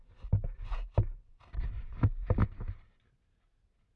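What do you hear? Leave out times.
Hand work fitting a steering damper mounting bracket to a motorcycle's top triple clamp: irregular small clicks, knocks and scrapes of metal parts and fasteners.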